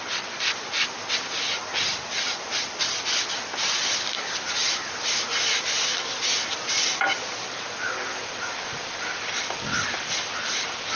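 Applicator pad rubbing gel stain along a wooden board: faint rubbing strokes, about three a second at first, then smoother, longer wipes. A single sharp click about seven seconds in.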